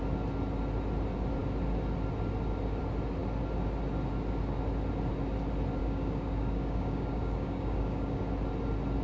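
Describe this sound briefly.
Steady cabin noise of an Airbus A320-family airliner in flight: an even rush of engine and airflow noise with a constant low hum and a few faint steady tones, unchanging throughout.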